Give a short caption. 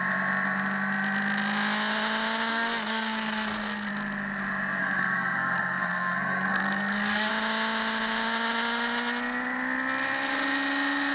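Motorcycle engine heard from on the bike.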